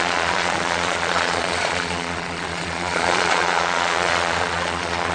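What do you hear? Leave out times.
Sea water washing against breakwater rocks, swelling and easing in waves.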